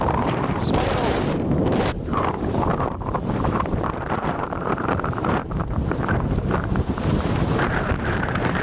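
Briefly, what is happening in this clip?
Wind buffeting the microphone of a hand-held camera as the filmer skis downhill, gusting loud and uneven, with skis scraping on the snow.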